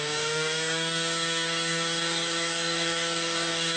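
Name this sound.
fire pump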